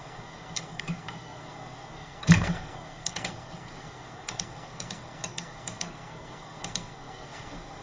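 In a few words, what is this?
computer mouse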